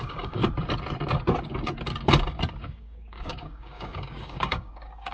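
Plastic center-console trim panel of a 2009 Toyota Corolla being pulled up around the shifter: rapid crackling and clicking of the plastic and its clips as they let go, with one sharper snap about two seconds in.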